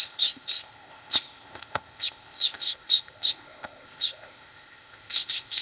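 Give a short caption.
Baya weavers chattering.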